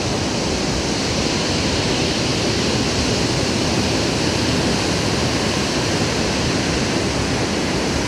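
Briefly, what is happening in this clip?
Ocean surf breaking on a sandy beach: a steady rush of waves that swells and eases slowly.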